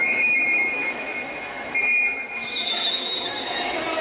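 Referee's whistle blown twice: two short, shrill, steady blasts about two seconds apart, over the noise of an indoor futsal court.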